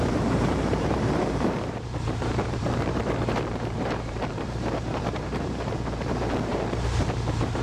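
Riva Iseo sportsboat running fast across open water: a steady low engine drone under the rush of wind and spray, with wind buffeting the microphone.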